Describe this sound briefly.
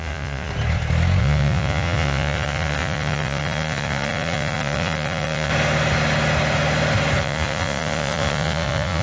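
Massey Ferguson 245 tractor engine running.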